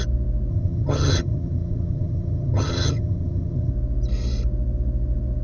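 Barn owl giving short raspy hisses, five of them about every one and a half seconds, over a steady low electrical hum.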